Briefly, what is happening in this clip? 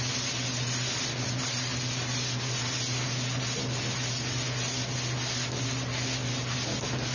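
Cloth duster rubbing across a chalkboard in repeated wiping strokes, faint, over a steady low hum.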